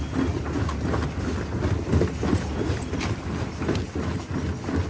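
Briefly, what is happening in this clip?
Jaw crusher crushing rock: a continuous rapid clatter of stones cracking and knocking in the jaws over a low rumble.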